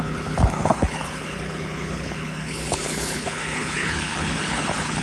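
A vehicle engine idling with a steady low hum, with a few short knocks about half a second in.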